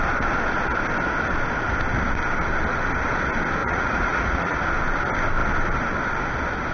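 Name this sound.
weir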